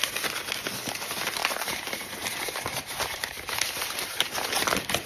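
Brown kraft paper packing crinkling and rustling as it is handled and opened, with a continuous irregular crackle.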